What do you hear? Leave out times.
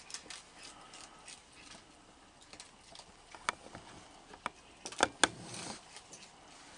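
Raccoons eating on a wooden deck: scattered small clicks and taps of feeding around a plastic bowl.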